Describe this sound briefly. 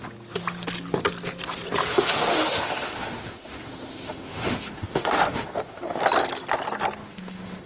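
Dishes being washed by hand in a basin: water splashing and pouring, with sharp clinks of bowls knocking together.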